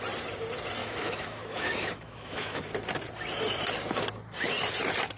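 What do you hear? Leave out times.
Electric motors and geared drivetrains of radio-controlled rock crawlers whining, the pitch rising and falling with the throttle as they crawl.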